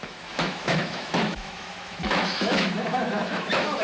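Boxers sparring: about five irregular thuds of gloved blows and footwork in the ring, over voices in the background.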